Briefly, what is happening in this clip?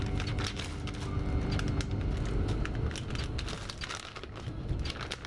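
Moving train carriage rumbling steadily.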